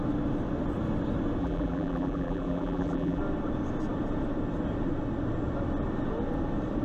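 Pilatus PC-12's single PT6A turboprop engine and propeller running steadily, heard inside the cockpit as a loud, even drone.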